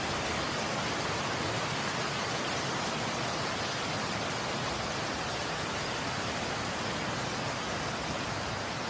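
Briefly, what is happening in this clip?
Wind blowing steadily, an even, unbroken noise.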